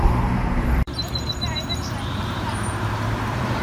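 Road traffic noise with a low rumble at a city street corner. It cuts off abruptly about a second in to a quieter, steady outdoor ambience, with a brief run of high, rapid chirping ticks soon after.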